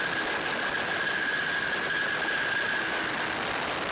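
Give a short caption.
Flex-wing microlight trike in cruising flight: the engine and propeller run steadily under a loud rush of wind on the microphone, with a high tone running through it.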